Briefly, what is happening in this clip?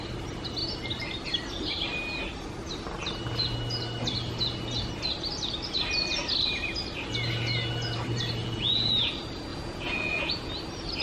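Small birds chirping and singing in quick, overlapping phrases, played from a nature video through a smartphone's speaker.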